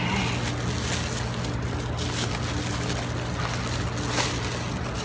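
Bubble wrap rustling and crinkling as hands unwrap it, with a few sharper crackles, over a steady low hum.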